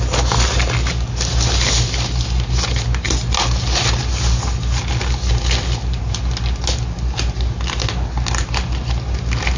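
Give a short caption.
Drone packaging being handled during unboxing.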